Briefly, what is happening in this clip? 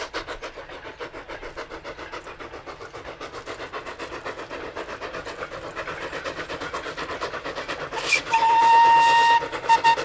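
Lancashire & Yorkshire Railway Class 21 'Pug' 0-4-0 saddle tank steam locomotive working past with a short goods train, its exhaust beats coming fast and even.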